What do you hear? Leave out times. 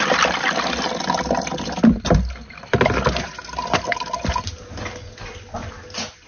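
Insects trilling steadily around foraging chickens.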